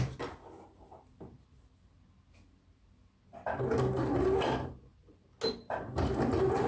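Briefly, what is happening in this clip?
Bernette b38 computerized sewing machine stitching a folded hem in short runs.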